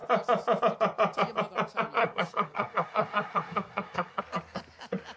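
A man laughing hard in one long run of rapid, even 'ha' pulses, about six a second, dying away near the end.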